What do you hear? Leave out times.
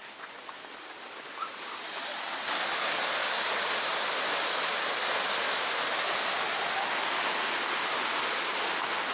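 Waterfall: a steady rush of falling water.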